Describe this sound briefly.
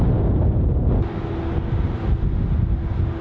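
Wind buffeting the microphone with a low rumble.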